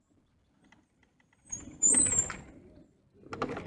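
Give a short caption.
Mobility scooter's electric drive and running gear whining and rattling in about four bursts as it is driven down a steep paved slope, three of the bursts with a high squeal on top.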